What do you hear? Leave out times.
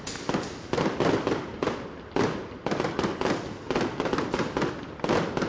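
Fireworks display in full swing.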